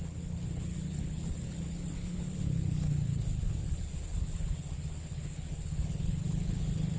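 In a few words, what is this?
rumble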